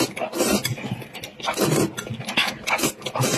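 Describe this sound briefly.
Close-up eating sounds: noisy slurping and chewing of food eaten with chopsticks, in quick irregular bursts.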